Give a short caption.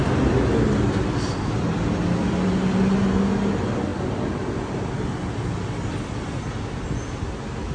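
Road traffic on a city street: an even rumble of passing vehicles.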